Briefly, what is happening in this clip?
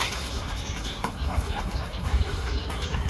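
A dog panting, with scattered light clicks over a low rumble.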